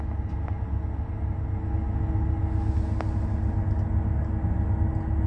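Engine of a work vehicle running steadily at idle, heard from inside its cab: a continuous low rumble with a steady hum, and one faint click about two and a half seconds in.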